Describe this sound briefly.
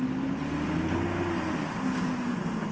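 Diesel engine of a front-loader garbage truck with a Curotto-Can arm running and revving to drive the hydraulics as the arm grabs, lifts and dumps a wheeled trash cart.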